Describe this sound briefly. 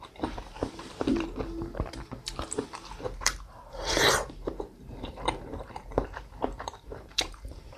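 A person chewing and biting pieces of papaya, close to a clip-on microphone: a continual run of small wet mouth clicks and crunches, with a few louder bites scattered through.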